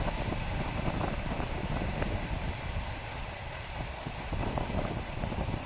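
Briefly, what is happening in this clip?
Storm wind buffeting the microphone: a steady low, noisy rush that swells and dips.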